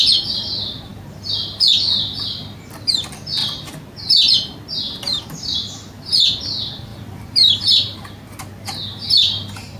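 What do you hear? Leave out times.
Lombok white-eye (pleci Lombok, kecial kuning) calling in fast runs of short, high chirps, 'ciak ciak', repeated without a break. This is the lively 'gacor' calling that keepers play to spur other white-eyes to answer and sing.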